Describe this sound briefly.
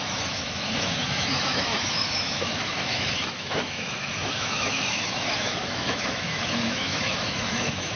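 Several electric RC short-course trucks racing on a dirt track: a steady, high whine from motors and drivetrains that rises and falls in pitch with the throttle.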